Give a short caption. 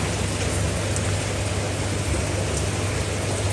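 Steady rush of splashing water over a low, constant hum, the sound of a fish tank's pump and filter water running continuously.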